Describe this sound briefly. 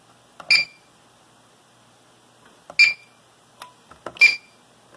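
Potter PFC-6006 fire alarm panel keypad giving short, high-pitched key-press beeps.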